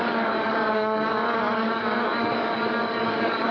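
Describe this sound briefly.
MJX Bugs 2W quadcopter's brushless motors and propellers buzzing in flight, picked up by a camera mounted beneath the drone: a steady whine of several tones that rise and fall a little in pitch as the motors speed up and slow down.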